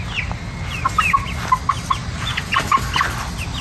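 Chickens clucking: a series of short, separate clucks over a couple of seconds, with faint high chirps.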